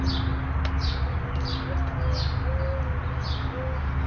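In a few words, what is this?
bird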